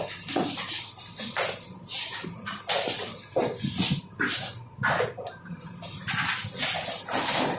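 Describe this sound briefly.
Indistinct voices of people talking, in irregular bursts with scattered sharp knocks.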